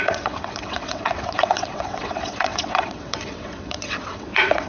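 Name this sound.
spoon stirring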